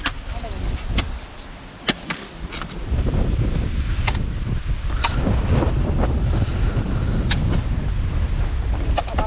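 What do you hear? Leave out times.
Wind buffeting the microphone in gusts, with repeated sharp knocks of hoe blades chopping into hard, salt-crusted soil.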